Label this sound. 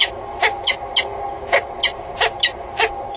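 peregrine falcon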